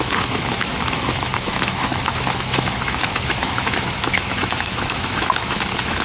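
Saddled horse trotting on a lunge line, its hooves beating on the loose dirt of the arena in an irregular run of soft clicks. A sharper, louder click comes about five and a half seconds in.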